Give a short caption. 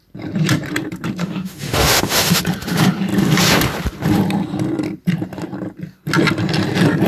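Close handling noise: fingers moving and turning small die-cast toy cars, with irregular rubbing, scraping and a few sharp clicks near the microphone.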